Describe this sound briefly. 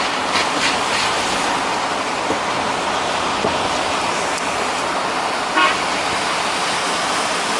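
Steady road and wind noise from inside a moving car.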